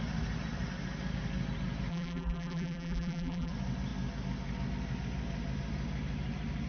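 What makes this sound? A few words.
car engine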